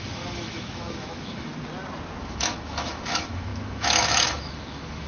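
Steady low rumble of street traffic, with a few sharp clicks about two and a half seconds in and a short, loud hiss a little after the middle.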